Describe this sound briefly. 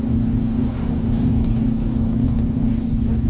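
Steady low electrical hum from the recording setup, with a few faint mouse clicks as menu settings are changed.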